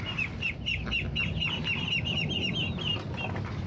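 Young poultry peeping: a rapid run of short, high, falling chirps, several a second, that stops about three and a half seconds in.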